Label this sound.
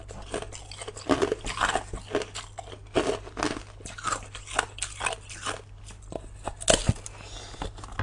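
ice crunching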